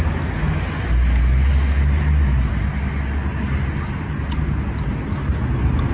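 Road traffic: a motor vehicle's engine running low as it passes, loudest about one and a half seconds in.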